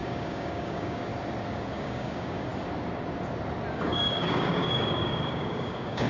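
Steady mechanical running noise of factory machinery. It grows louder about three and a half seconds in, a steady high-pitched squeal runs for about two seconds, and the noise rises sharply again near the end.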